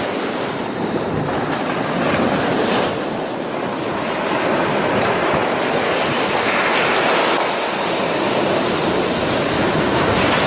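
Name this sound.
ocean waves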